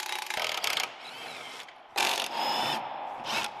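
A power tool running in bursts: about a second at the start, again for most of a second past the halfway point, and briefly near the end.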